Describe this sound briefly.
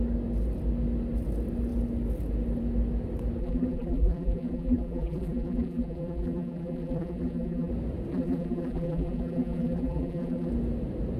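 Cabin noise of an Airbus A320-family jet airliner taxiing.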